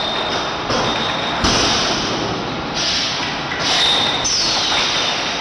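Automatic six-head piston filling machine running as it fills glass jars with thick sauce. Steady mechanical clatter is broken about every second by sharp hisses of compressed air from its pneumatic cylinders moving the filling nozzles, with a thin high whine now and then.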